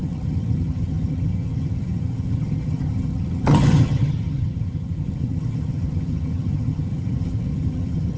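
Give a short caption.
Two judo breakfalls, the thrown partner's body and slapping arm landing on tatami mats.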